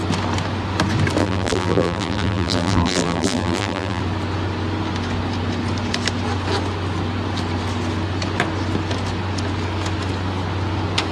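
Light clicks and rustles of a wiring harness and switch parts being handled and fitted at a truck's dashboard, a cluster of them about one and a half to three and a half seconds in and a few sharp single clicks later, over a steady low hum.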